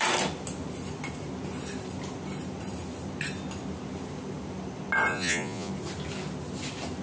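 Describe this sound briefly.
Kitchen dishes and utensils being handled: a few separate clinks and knocks.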